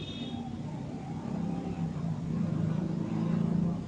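Low, steady engine-like rumble, as from a motor vehicle, growing louder through the second half and ending abruptly.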